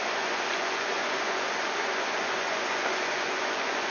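Steady faint hiss with nothing else happening: room tone and microphone noise of a home recording.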